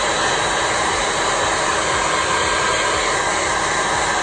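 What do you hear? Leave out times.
Heat gun on its high heat and high fan setting, fitted with a long extender nozzle, blowing steadily across wet epoxy resin to push it into waves. A steady rushing blow with a faint hum under it, unbroken throughout.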